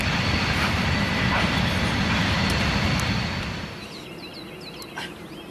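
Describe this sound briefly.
Outdoor field ambience.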